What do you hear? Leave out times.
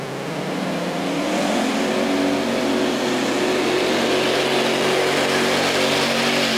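Modified multi-engine pulling tractors running at full throttle as they drag the weight sled.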